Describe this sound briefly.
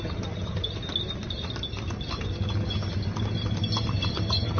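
Horse hooves clip-clopping as a horse walks past.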